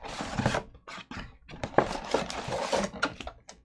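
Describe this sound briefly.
A cardboard trading-card box being opened and its stack of foil card packs taken out and set down, with clicks, scrapes and rustles.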